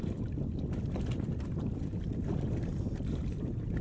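Wind buffeting the microphone in a steady low rumble, with a few faint small clicks.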